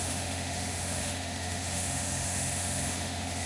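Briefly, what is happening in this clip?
Brush cutter engine running steadily at working speed, its nylon line head cutting through tall grass with irregular swishing.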